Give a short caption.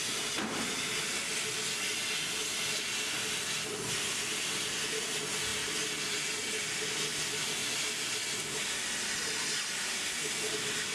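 Laser cutting machine running as it cuts sponge sheet: a loud, steady hiss of air-assist air blowing through the cutting head, with a steady hum underneath.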